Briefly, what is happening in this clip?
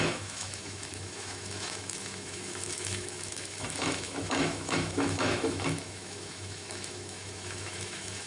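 A folded dosa sizzling on a hot tawa while a spatula presses it flat and scrapes against the pan in short runs of strokes several times, so that it roasts crisp.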